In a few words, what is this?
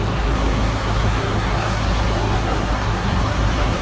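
level crossing alarm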